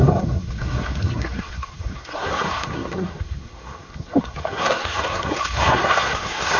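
Shallow water sloshing and trickling as it is stirred up while hand fishing, loudest at the very start, with faint voices now and then.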